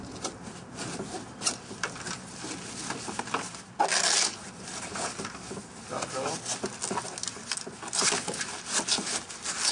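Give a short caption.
Backpack straps and buckles being handled and adjusted: irregular rustling, scraping and sharp clicks in bursts.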